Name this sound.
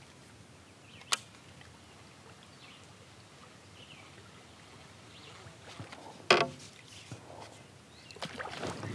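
fish splash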